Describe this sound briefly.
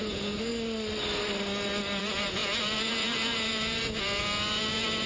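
TM K8 125 cc two-stroke shifter kart engine at racing speed, heard from onboard the kart: its pitch rises again and again as it pulls through the gears, with brief dips at the shifts and when lifting for corners.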